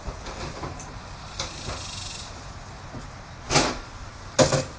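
Hard objects being handled and set down: two sharp clattering knocks about a second apart, then a dull low thump.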